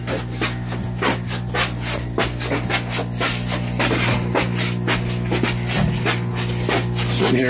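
Scattered footsteps and knocks as two men carry a heavy aquarium stand, over a steady low hum.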